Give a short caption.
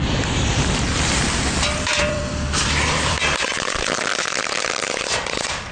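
A firecracker string going off inside a metal pan.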